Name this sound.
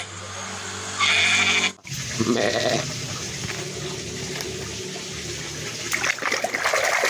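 goat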